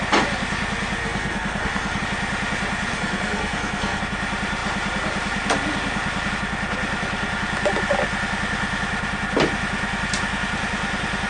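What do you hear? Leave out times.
A steady machine hum made of several fixed tones, like a running motor or engine. A few sharp knocks break in.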